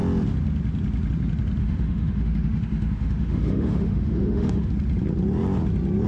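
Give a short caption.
Can-Am Renegade ATV's V-twin engine running close up, revving up and dropping back again and again while working through mud.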